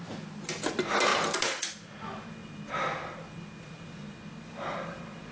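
A man breathing deeply, with slow audible breaths about two and a half and four and a half seconds in. Before them comes a short clatter of sharp metallic clicks and clanks, the loudest sound here.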